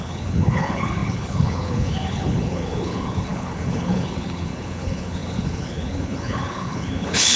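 Series 383 electric train standing at the platform with a steady low rumble, while small birds chirp repeatedly in short rising notes. A low thump sounds about half a second in, and a loud hiss starts suddenly just before the end.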